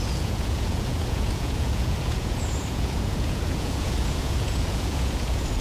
Soundscapes > Nature
Wind in the trees with birds chirping in the distance. Recorded with a Rode NTG-3.